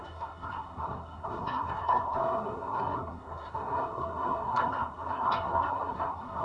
Netzow, Templin, Deutschland - iron furnace at work (contact)
(Sony PCM D50, DIY stereo contact mics)
Templin, Germany